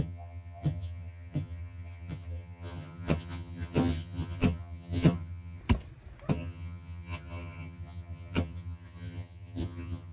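A run of sharp knocks, about one and a half a second, some with a short ring, then a pause and a few fainter knocks near the end.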